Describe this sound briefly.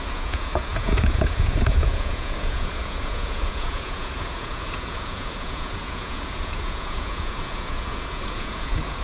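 Rushing water of a rocky mountain stream pouring over boulders in small cascades, a steady hiss.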